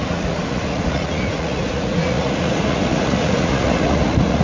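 Steady outdoor noise of wind and surf at the shoreline, heaviest in the low rumble.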